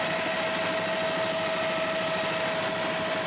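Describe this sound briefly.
Light aircraft's engine and spinning blades heard from inside the cabin: a loud, steady drone with a constant whine running through it.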